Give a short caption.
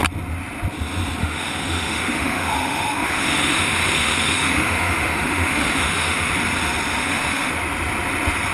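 Wind rushing over a head-mounted camera's microphone during a parachute canopy descent.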